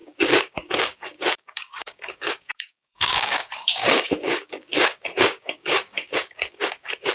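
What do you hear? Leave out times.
Close-miked crunching of fried chicken skin being bitten and chewed.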